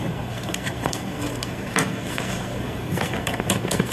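Sleeved trading cards being handled and laid on a table: faint light clicks and rustles, one sharp click about halfway, and a quick run of light taps near the end.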